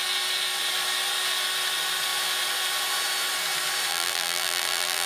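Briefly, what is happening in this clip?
Mains-powered rotary drill of a Proxxon pantograph engraver running at speed, its small cutter milling a nickel silver sheet: a steady whine with a high cutting hiss.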